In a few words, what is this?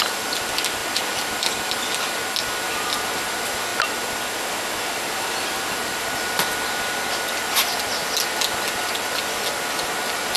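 clicks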